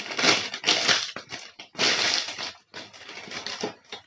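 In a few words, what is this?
packaging wrap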